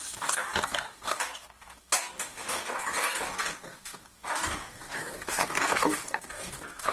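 Hands rummaging through blister-packed diecast toy cars in a plastic storage tub: the plastic bubbles and cardboard cards crackle and rustle irregularly, with a brief lull about one and a half seconds in.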